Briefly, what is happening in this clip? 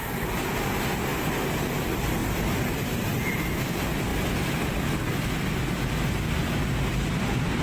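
Light-rail train at a station platform.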